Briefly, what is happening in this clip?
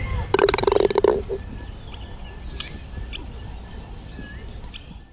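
A putter strikes a golf ball.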